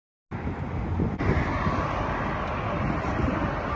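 After about half a second of dead silence, steady road-traffic noise with no distinct events.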